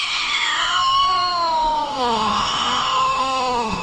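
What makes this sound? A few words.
cat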